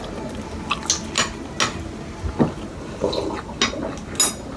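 Close-up mukbang eating sounds: a handful of sharp clicks and smacks of mouth, spoon and food, spaced irregularly, the loudest about four seconds in.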